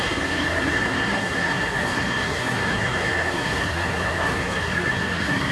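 A steady machine drone with a thin high whistle over a low hum, even and unbroken.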